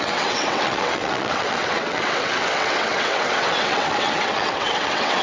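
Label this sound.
freight train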